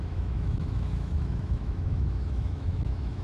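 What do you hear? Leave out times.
Motor vehicle running along the road, heard from on board: a steady, loud low engine rumble with road noise.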